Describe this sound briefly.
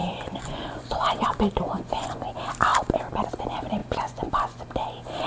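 A woman whispering close to the microphone, with small sharp clicks between the words.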